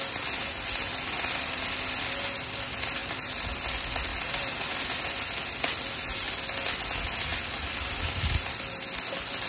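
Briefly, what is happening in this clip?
Flux-core wire welding arc crackling steadily through a long vertical weld on a steel hinge, wire fed by a Miller suitcase feeder.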